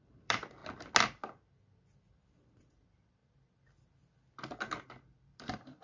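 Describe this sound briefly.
Small makeup items clicking and clattering as they are handled and set down. There are two short clusters of quick clicks.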